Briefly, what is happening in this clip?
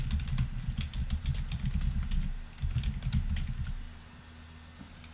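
Typing on a computer keyboard.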